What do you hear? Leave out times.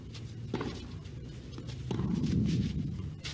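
Tennis ball struck back and forth in a rally.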